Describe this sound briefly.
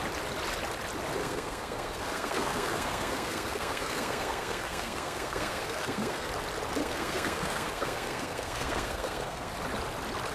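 A steady, even rushing noise, swelling and easing slightly now and then, with no clicks, tones or voices.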